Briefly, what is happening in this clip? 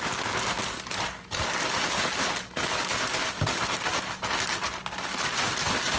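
Plastic zip-top bag crinkling and rustling as shrimp are shaken in crushed butter crackers to coat them.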